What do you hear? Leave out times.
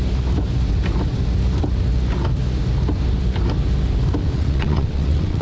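Car cabin noise while driving on a rain-soaked road: a steady low rumble of tyres and engine, with frequent short ticks scattered through it.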